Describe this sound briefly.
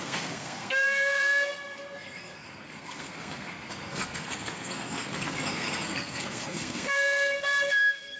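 Steam locomotive's whistle sounding two blasts.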